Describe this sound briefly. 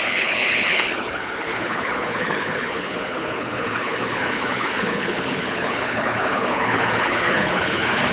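Dyson Ball Animal 2 upright vacuum cleaner running as it is pushed over a rug.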